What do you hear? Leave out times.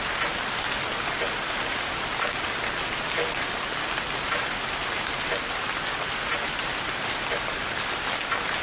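Steady rain, an even hiss with many scattered drop taps.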